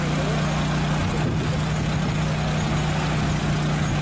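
Rotors of a T20 agricultural crop-spraying drone humming loudly with a strong steady low tone. From about a second in, the tone wavers and breaks up for about three seconds as the drone comes down and sets down on the grass.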